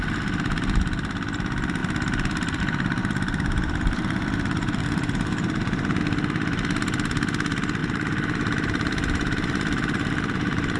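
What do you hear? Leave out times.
Single-cylinder Kubota ZT155 diesel engines of two-wheel walking tractors running steadily under load, pulling loaded trailers through deep mud.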